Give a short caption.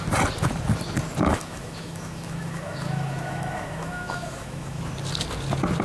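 Rabbit eating a raw cauliflower floret close to the microphone: bursts of crisp crunching bites, several in quick succession.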